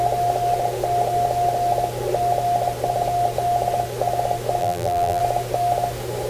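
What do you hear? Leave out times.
Morse code (CW) received on an Icom IC-7300 transceiver: a steady beep near 700 Hz keyed on and off at about 20 words per minute, over hiss squeezed into the radio's narrow CW filter. The other station, N4EEB, is sending a reply to WB5YBZ with thanks for the call and an RST 599 signal report.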